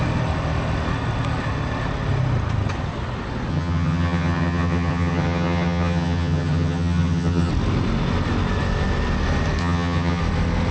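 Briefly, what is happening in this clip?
Yamaha XSR155's 155 cc single-cylinder engine running through its stock exhaust while riding, with wind and road noise. The engine note rises and falls as the bike speeds up and changes gear.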